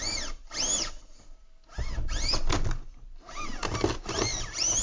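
The Furitek Micro Komodo brushless motor in a 1/18 Traxxas TRX-4M rock crawler whines in several short bursts, its pitch rising and falling with each blip of the throttle. From about two seconds in, low bumping of the truck on the rocks joins in.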